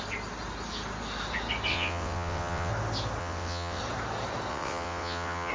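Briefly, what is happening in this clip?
Small birds chirping in short bursts in the background.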